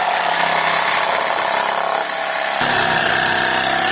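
Reciprocating saw running steadily as its blade cuts through a painted wooden board; the sound shifts a little about three seconds in.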